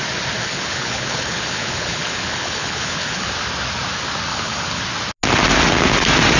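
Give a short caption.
Heavy rain pouring onto a flooded street: a dense hiss of drops splashing on standing water and pavement, full of sharp individual drop hits.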